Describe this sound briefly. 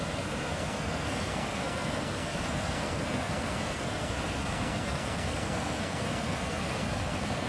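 Rapids and a small waterfall on a rocky river in spate, the fast foaming water rushing steadily over the rocks.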